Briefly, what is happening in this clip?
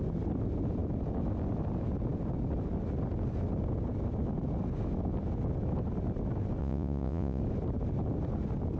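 Steady rush of wind on the microphone mixed with road noise from a moving car, low and even throughout with no breaks.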